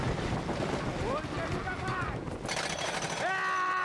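Wooden roller coaster train climbing the lift hill, its chain lift clattering steadily. From about three and a half seconds in, a rider lets out one long drawn-out yell.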